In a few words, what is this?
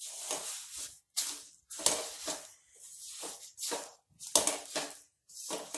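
spatula stirring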